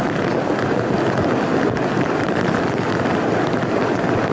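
Steady rushing noise of torrential rain and floodwater surging up out of the road, with scattered ticks of drops.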